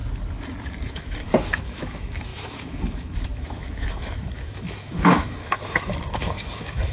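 Plastic-gloved hands squishing and rubbing a wet marinade paste into a whole raw chicken: soft squelching with scattered small clicks. There is one sharp knock about four and a half seconds in.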